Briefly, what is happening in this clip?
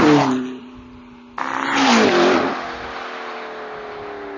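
McLaren 650S's twin-turbo V8 with an Akrapovic titanium exhaust, accelerating hard in a run of short clips. The engine note climbs and drops back at each gear change, with a few quick fly-bys.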